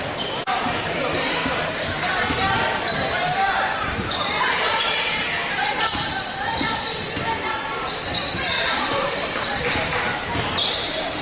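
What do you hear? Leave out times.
Basketball game sounds in a gymnasium: many spectators' and players' voices calling and chattering at once, with a basketball bouncing on the hardwood court.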